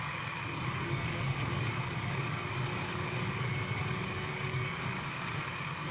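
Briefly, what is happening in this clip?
Onboard sound of a Yamaha YZF-R6 at road speed.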